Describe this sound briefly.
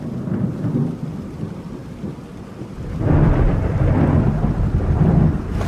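Thunderstorm.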